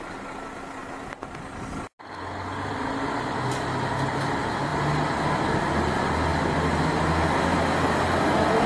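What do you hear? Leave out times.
Diesel railcar heard from inside the car. First its engine hums steadily.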